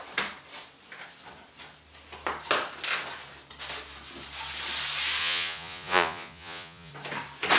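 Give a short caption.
A fabric wagon canopy being handled and fitted onto its metal frame poles.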